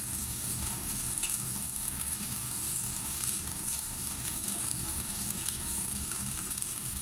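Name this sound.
grilling meat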